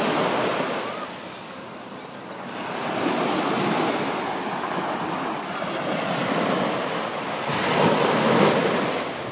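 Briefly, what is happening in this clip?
Small waves breaking and washing up a sandy beach.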